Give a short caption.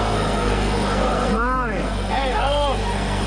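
Off-road 4x4's engine running steadily, heard from inside the cab, with people talking over it now and then.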